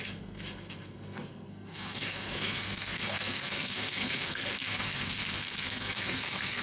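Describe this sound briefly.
Scattered clinks and knocks of a clear plastic tank and other items being handled in a stainless-steel sink.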